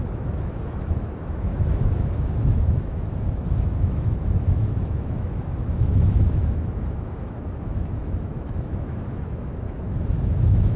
Hilary Wilson keeps Rough Fell sheep and has written a book about hill farming. She has collected a lot of oral histories of hill farmers in Cumbria, and is very keen on the Rough Fell sheep and the whole way of life that surrounds farming this breed in the Lake District. This is the sound of the wind on her farm, which I think does a great job of evoking all the reasons why the Rough Fell sheep needs such a thick, coarse fleece to protect it from the elements.
Cumbria, UK, 3 January 2012, 15:00